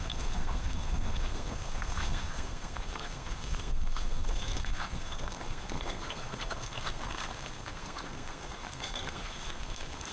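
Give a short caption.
Four-week-old Great Pyrenees puppies eating dry puppy kibble from small bowls: a busy run of irregular little clicks of mouths, kibble and bowls, the pups gobbling the food down rather than crunching it.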